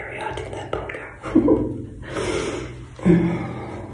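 A woman speaking softly, half whispering, with breaths between the words.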